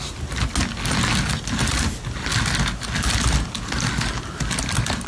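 Scattered light clicks and taps of plastic parts as a hand-handled RC truck chassis is checked for what keeps its wheels from turning.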